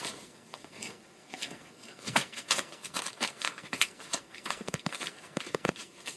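Rough collie puppy and adult collie moving about on newspaper in a wire pen: faint crinkling of paper and scattered paw clicks, coming more often from about two seconds in, with a few light knocks.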